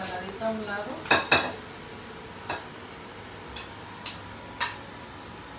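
Kitchen utensils clinking against dishes: two loud sharp clinks close together about one and a half seconds in, then a few lighter clicks.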